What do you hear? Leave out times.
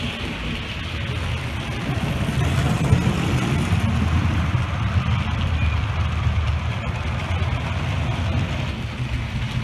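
Model train running on the track: a Bachmann 2-8-2 Mikado with a can motor drive pulling passenger cars, giving a steady rumble of wheels on rails.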